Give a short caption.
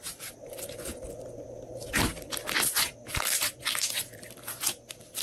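Glossy slime being squeezed, pressed and stretched by hand, giving a close, irregular stream of sharp wet clicks and air-bubble pops.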